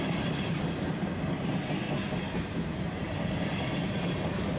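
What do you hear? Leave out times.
CSX mixed freight train's cars rolling past close by.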